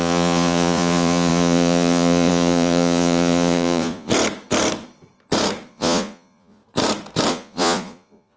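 Pneumatic impact wrench hammering for about four seconds, then fired in a string of short bursts, with a falling whine as it spins down after the last one, running the top nut onto a new magnetic ride strut.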